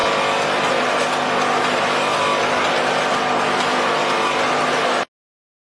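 Automatic multihead weigher and vertical bagging machine running: a steady mechanical noise with a few constant hum tones under a hiss, cutting off suddenly about four and a half seconds in.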